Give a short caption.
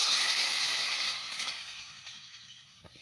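Electric RC drag car launching down asphalt on a test hit.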